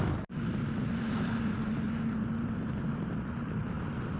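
Steady running noise of a moving road vehicle heard from inside, with a steady low engine hum under the road rumble. The sound drops out for an instant about half a second in.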